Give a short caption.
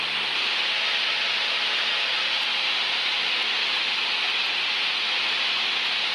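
Cabin noise of a Cessna 172P Skyhawk in flight: its four-cylinder Lycoming engine and propeller drone steadily under a strong, even hiss.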